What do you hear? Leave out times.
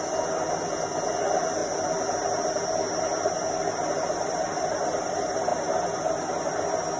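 Indesit front-loading washing machine in its spin cycle: the drum spinning with a steady, unchanging whir.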